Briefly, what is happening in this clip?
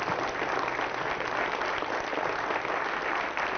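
Audience applauding.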